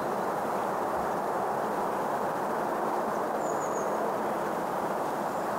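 Steady outdoor background hiss, with a few faint high bird chirps about four seconds in.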